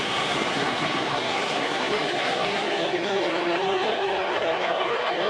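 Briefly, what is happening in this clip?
SNCF 141R Mikado steam locomotive and its train approaching, growing steadily louder and passing close, with the clatter of the carriages on the rails.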